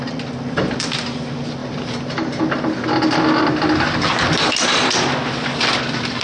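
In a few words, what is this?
hum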